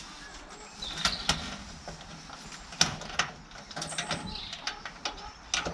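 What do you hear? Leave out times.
Handling noises: a string of sharp clicks, knocks and rattles, such as a hutch or cage door and its fittings being worked, with a few short high chirps from the birds inside.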